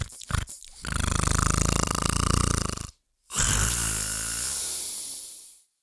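A person imitating loud snoring: a run of short snorts, then two long, loud rasping snores a moment apart, the second fading away. It stops about five and a half seconds in.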